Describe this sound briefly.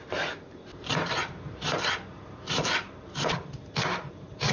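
Kitchen tap running briefly.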